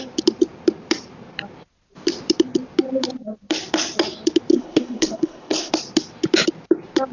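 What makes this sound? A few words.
clicks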